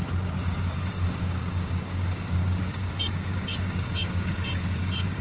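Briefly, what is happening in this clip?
Tracked rice combine harvester's diesel engine running steadily as it harvests, a continuous low hum with the rattle of the machine above it.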